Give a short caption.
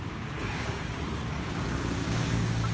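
Road traffic passing close by: motor vehicle engines rumble low, swelling and fading several times as vehicles go past.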